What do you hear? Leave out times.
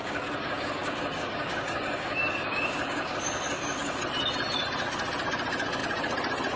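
A motor running steadily with an even engine-like hum, the running sound of a DIY toy mini tractor.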